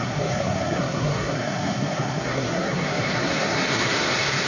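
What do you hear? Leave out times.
Three-head CNC wood router cutting a wooden board, a steady spindle whine over the rush of dust extraction.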